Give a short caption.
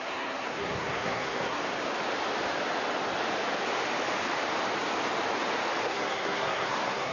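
Sea surf washing in over sand and stones, a steady rushing hiss with no break.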